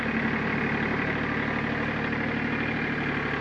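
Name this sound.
tractor engine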